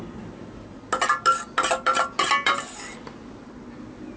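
Metal spoon clinking against dishes: a quick run of sharp, ringing clinks about a second in, lasting under two seconds, as sauce is spooned out.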